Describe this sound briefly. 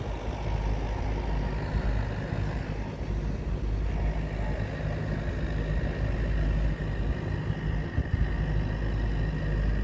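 Steady low rumble of road traffic.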